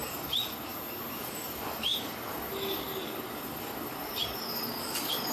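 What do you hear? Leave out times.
Small birds chirping.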